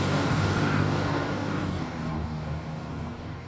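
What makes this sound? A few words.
truck engine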